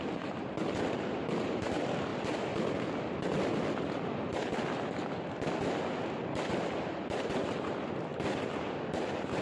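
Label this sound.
fireworks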